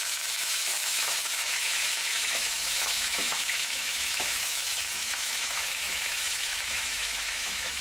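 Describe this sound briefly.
Chopped carrots, onion, scallion and thyme sizzling in hot oil left from frying fish, the first stage of a gravy, stirred with a slotted spatula with scattered light taps.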